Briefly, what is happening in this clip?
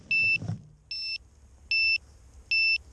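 FPV quadcopter's motors whining, their pitch rising and falling with the throttle.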